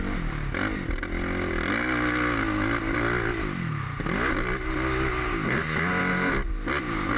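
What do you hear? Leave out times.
Off-road racing engine under hard throttle, its pitch climbing and dropping again and again as the rider accelerates, shifts and backs off around the track.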